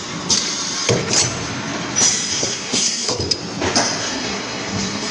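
Automatic CNC lathe with a pneumatic bar feeder running: a steady mechanical noise with irregular sharp clacks and knocks from the moving slides and feeder.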